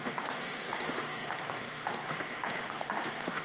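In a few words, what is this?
footsteps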